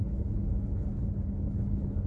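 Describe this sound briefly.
Container ship under way: a steady low rumble of its engine and machinery with a constant hum.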